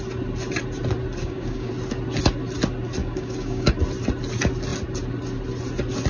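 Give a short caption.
A tarot deck being shuffled by hand: soft, irregular card clicks and slides.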